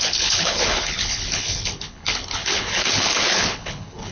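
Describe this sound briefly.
Clear plastic bag crinkling as a riflescope is lifted out of its box and handled in its wrapping, in two long stretches of rustling after a few light knocks and taps.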